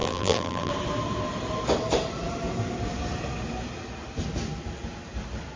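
Electric passenger train running past along a station platform: a steady rumble with a motor whine that rises slowly in pitch, and two pairs of wheel clacks, one near the start and one about one and a half seconds in.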